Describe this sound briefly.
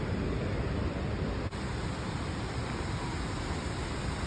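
Steady rushing noise of Niagara Falls, the water pouring into the churning basin below.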